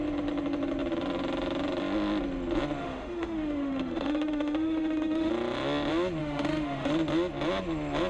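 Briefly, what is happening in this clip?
Two-stroke sport ATV engine running on a trail ride, its pitch rising and falling with the throttle and shifts.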